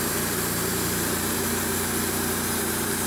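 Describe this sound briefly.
Wood-Mizer LX150 portable band sawmill running steadily at full throttle as the blade cuts a board from a red oak cant.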